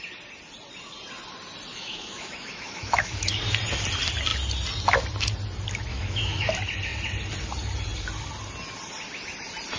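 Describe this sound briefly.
Forest ambience with birds calling.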